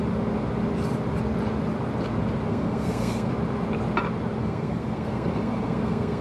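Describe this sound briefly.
Steady hum of restaurant kitchen machinery, with a few faint clicks of chopsticks against dishes.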